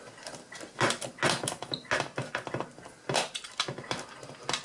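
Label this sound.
calculator mechanism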